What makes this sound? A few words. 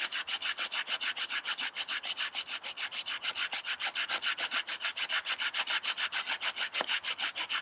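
hand saw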